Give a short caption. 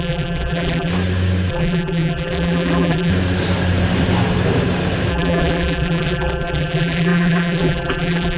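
Machinery running with a steady low hum and a fainter higher hum above it, with a few faint clicks.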